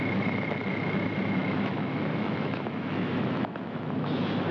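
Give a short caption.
Night ambience on a film soundtrack: a steady wind-like rushing wash.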